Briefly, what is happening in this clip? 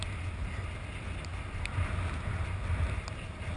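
Skis hissing and scraping over packed snow on a downhill run, with wind rumbling on the camera's microphone.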